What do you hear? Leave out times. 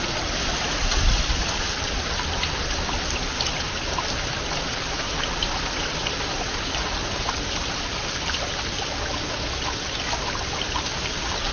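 Small waterfall trickling and splashing steadily over rocks into a pond.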